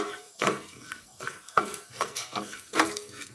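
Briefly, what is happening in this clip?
Wooden spatula scraping and knocking against a small metal kadhai while stirring coconut slices and ginger roasting in a little oil.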